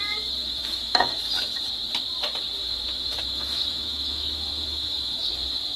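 Steady high-pitched chirring of crickets in the background, with a few faint clicks from the knife being handled.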